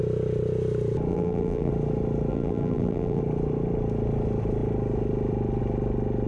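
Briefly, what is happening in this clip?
Engine of the small vehicle carrying a homemade weed wiper, running steadily as it drives along a crop row.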